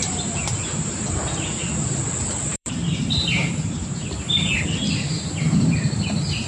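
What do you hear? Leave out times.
Steady high-pitched drone of insects.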